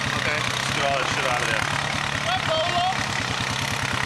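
ATV engine idling steadily, an even low pulsing that holds at one level throughout, with voices over it.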